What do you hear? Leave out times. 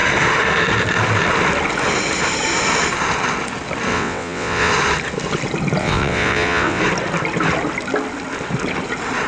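Underwater sound of a scuba diver breathing through a regulator.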